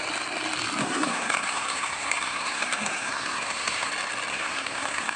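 Wirsh portable electric conical burr coffee grinder running steadily, its burrs grinding a load of coffee beans at a medium setting.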